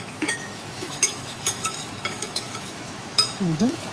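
Steel knife and fork clinking and scraping against a ceramic plate while grilled halloumi is cut: a scattered series of light clicks, some with a short high ring. A brief murmur from a voice near the end.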